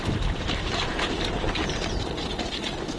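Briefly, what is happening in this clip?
Oggi Velloce gravel bike rolling over a stony road: its low-pressure tyres rumble and the bike rattles with many small, irregular knocks.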